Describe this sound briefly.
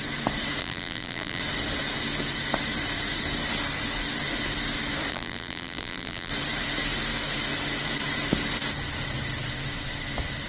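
Hotteok (Korean filled yeast pancakes) sizzling as they fry in shallow oil in a nonstick pan.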